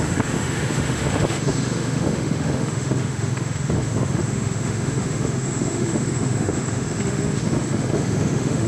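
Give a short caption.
Small motorcycle engine running steadily at cruising speed, with wind and road noise rushing past.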